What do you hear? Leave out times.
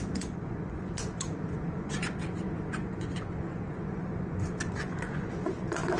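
Steel scissors snipping at a loose strip of reflective tape on a bicycle rim.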